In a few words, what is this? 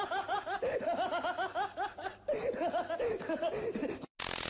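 laughter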